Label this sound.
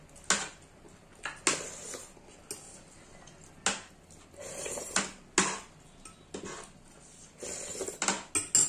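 cutlery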